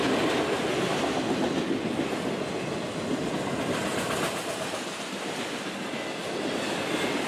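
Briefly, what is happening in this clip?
A train's railroad cars rolling steadily past, wheels clacking over rail joints.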